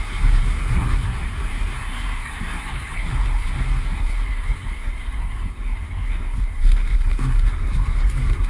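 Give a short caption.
Suzuki 4WD driving along a wet sand beach, heard mostly as heavy wind rumble on an outside-mounted microphone over the vehicle's running and tyre noise.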